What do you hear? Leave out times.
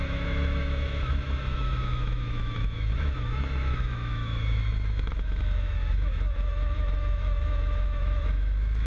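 Vehicle engine climbing a mountain road, its pitch rising and falling again and again as it pulls through the bends, over a heavy, steady low rumble.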